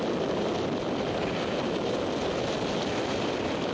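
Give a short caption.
Steady wind rush buffeting the microphone of a camera on a vehicle moving along a street.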